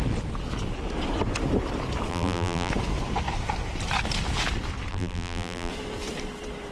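Wind buffeting the microphone of a camera carried on a moving mountain bike: a heavy, unsteady low rumble with scattered clicks. It eases off near the end.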